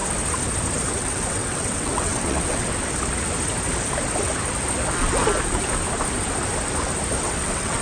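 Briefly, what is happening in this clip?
Steady, high-pitched chorus of insects, with water lapping softly underneath.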